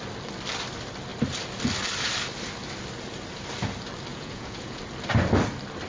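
Hamburger meat and pasta sizzling and simmering in a skillet on an electric stove, a steady crackling hiss with a few small pops. Near the end come two loud knocks, a clatter of dishes.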